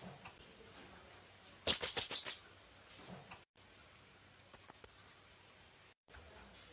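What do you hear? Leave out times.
Philippine hanging parrot (kulasisi) calling.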